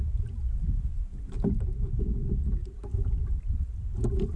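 Low steady rumble and water sloshing around a small wooden boat at sea, with a couple of short splashes from a hooked fish held at the surface beside the hull.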